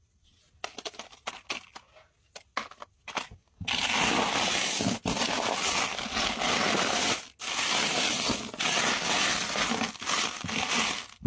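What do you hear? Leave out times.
Hands stirring and scooping a pile of tumbled crystal stones mixed with holographic foil pouches: the stones clatter and clink against one another and the foil crinkles. A few scattered clicks come first.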